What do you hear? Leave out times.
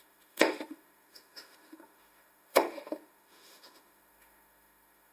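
Small knife slicing okra pods on a cutting board.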